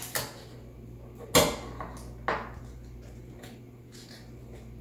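Paper and sticky tape being handled on a tabletop: a few sharp knocks and crackles. The loudest comes about one and a half seconds in and another about a second later, over a low steady hum.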